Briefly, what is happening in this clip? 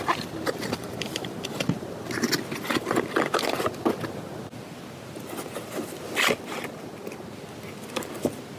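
Cardboard boxes and paper-wrapped firecrackers being handled: bursts of rustling, scraping and small clicks, with one sharper click late on.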